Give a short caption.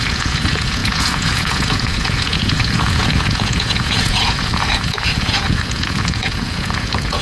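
Steak sizzling in a frying pan over a wood campfire as it is reheated, with scattered crackles from the fire.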